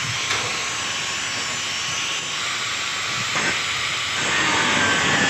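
Electric angle grinder with a thin cut-off disc cutting through the sheet-metal wall of an old bucket: a steady, high-pitched grinding hiss over the motor's whine, a little louder in the second half.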